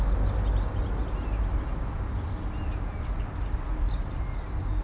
all the mornings of the ... - apr 24 2013 wed